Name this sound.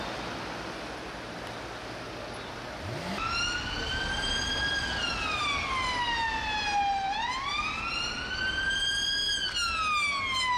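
emergency siren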